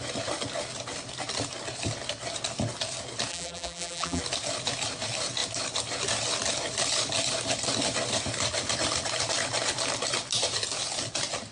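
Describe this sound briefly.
Wire whisk beating a thick egg, honey and butter mixture in a plastic bowl.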